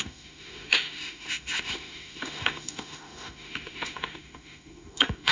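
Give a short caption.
Wooden puzzle piece knocking and clicking against a wooden puzzle board as a toddler tries to fit it into its slot: a handful of irregular sharp taps, with faint rubbing between them.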